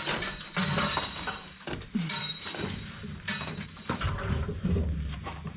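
A large stone being worked loose by hand from a rubble-stone wall, scraping and grating against the stones and clay mortar around it in irregular bursts, with a low rumble about two-thirds of the way through.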